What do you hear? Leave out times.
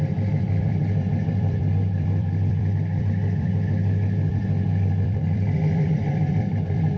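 Chevrolet Silverado's 5.3-litre LS V8 with a Brian Tooley Racing stage 2 truck cam idling steadily at the exhaust tip, with a slight lope from the cam.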